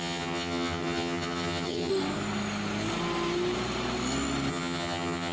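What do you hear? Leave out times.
Komatsu WA320 wheel loader's diesel engine running and revving as it works the beet pile, with a high whine that climbs and falls as the revs rise.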